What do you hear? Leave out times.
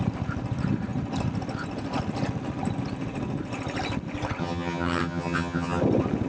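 Motorcycle engine running, a steady fast beat of firing pulses, with a few light clicks over it.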